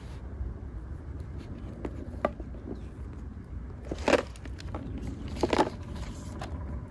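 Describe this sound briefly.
A MacBook Pro's cardboard retail box being handled.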